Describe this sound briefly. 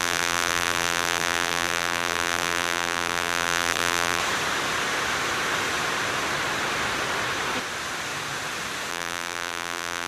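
MIG welding arc crackling and hissing steadily as a bead is run along the seam of a new steel wear skin on a compactor blade.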